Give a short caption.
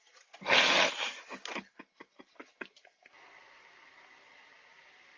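A cat pawing and scratching at a dark fabric bag: light scuffs and taps.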